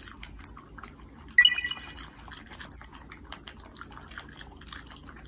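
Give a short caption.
Shiba Inu dogs eating from their bowls: quiet chewing, lapping and small clicks of food and teeth.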